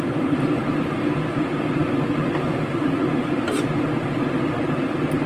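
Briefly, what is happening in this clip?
Steady hiss and rumble of a stove burner under a wok of simmering soup.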